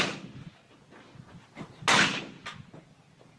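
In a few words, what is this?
rifle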